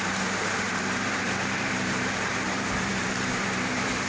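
Steady low background hum and hiss with no distinct events: room tone.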